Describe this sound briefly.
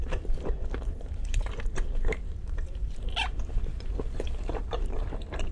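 Close-miked mouth sounds of a person chewing a mouthful of Bicol Express pork belly: steady wet chewing and lip-smacking with many small clicks.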